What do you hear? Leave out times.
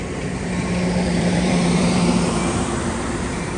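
Metra bilevel commuter train rolling past, the wheels clicking over the rail joints.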